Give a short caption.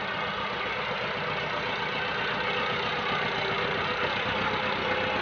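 Massey Ferguson 375 tractor's diesel engine running steadily under load as it pulls a 13-tine spring cultivator with a wooden levelling plank dragged beneath it, growing slightly louder as the tractor comes closer.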